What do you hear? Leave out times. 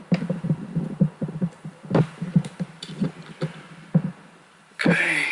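Handling noise from prying at a calculator's keyboard bezel with small screwdrivers: irregular low rubbing and knocking as the calculator is pressed and worked on a cloth.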